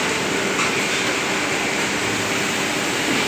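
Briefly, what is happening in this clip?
Texpa automatic flat-sheet machine running, with fabric feeding off the roll over its guide rollers: a steady, even mechanical running noise with a faint low hum.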